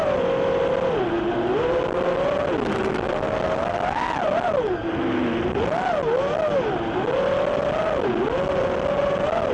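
A 210-size FPV racing quadcopter's brushless motors and propellers whining, the pitch rising and falling constantly as the throttle is worked through turns and climbs, over a steady hiss.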